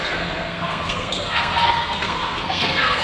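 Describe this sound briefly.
A floorball game in play in a reverberant sports hall: players shouting and calling to each other, with scattered knocks of sticks and the plastic ball and footfalls on the court floor.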